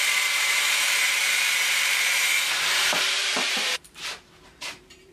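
Angle grinder with a thin cut-off disc cutting a slot into a steel tube clamped in a vise: a steady, loud grinding hiss with a high whine. It stops abruptly about three and a half seconds in, followed by two short knocks.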